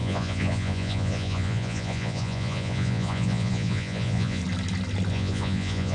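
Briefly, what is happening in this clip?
Water trickling steadily in a garden fish pond, over a low steady hum, with a few brief clicks.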